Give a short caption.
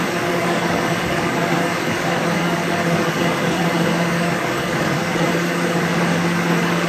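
Electric countertop blender running steadily, its motor giving an even hum with a rushing whir as it blends a thick lemon mousse mixture of cream, condensed milk and lemon juice.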